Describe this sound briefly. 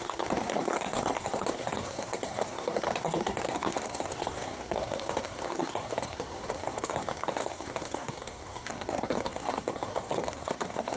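Rain falling on the fabric of a pop-up hunting blind, heard from inside as a steady, dense ticking of many drops.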